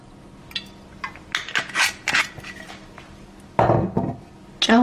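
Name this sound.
spoon stirring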